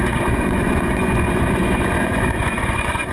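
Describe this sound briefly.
Kubota tractor's diesel engine running steadily under load, driving a rotary cutter (bush hog) through long grass.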